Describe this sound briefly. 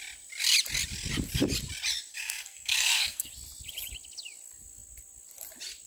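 Irregular rustling and bumps close to the microphone.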